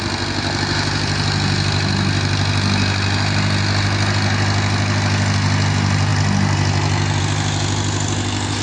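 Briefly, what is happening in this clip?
1958 Ford 641 Workmaster tractor's four-cylinder gasoline engine running steadily at low speed as the tractor is driven around.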